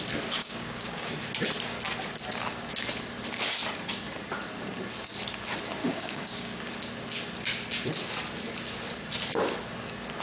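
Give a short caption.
Beagles at play on a hard floor: many short, irregular scuffs and clicks, with a few brief dog whimpers.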